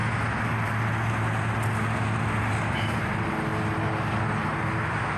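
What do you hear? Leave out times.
Steady traffic noise from freeway and street traffic.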